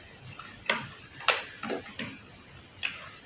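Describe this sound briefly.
Crisp papad (fried lentil wafer) cracking as it is bitten, chewed and snapped by hand: a handful of short, sharp crunches at uneven intervals.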